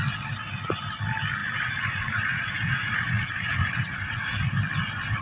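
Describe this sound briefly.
Open-air field ambience dominated by wind buffeting the microphone in uneven low gusts, over a steady hiss.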